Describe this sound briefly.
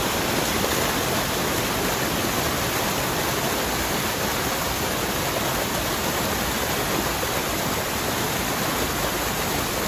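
Mountain stream rushing over rocks and small waterfalls.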